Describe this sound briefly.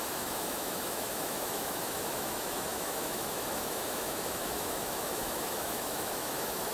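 Rain-swollen, muddy river in flood rushing past in a strong, steady torrent of turbulent water.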